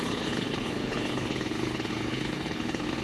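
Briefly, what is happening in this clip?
Motorcycle engines idling at a stop.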